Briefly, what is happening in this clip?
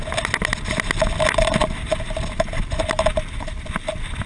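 Mountain bike coasting down a bumpy grass track: faint rattling and frequent sharp clicks and knocks from the bike over the ground, over a low rolling noise from the tyres.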